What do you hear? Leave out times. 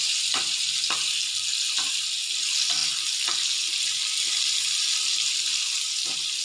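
Potato slices sizzling steadily in hot oil in a frying pan, with a spoon clicking and scraping against the pan now and then as they are stirred.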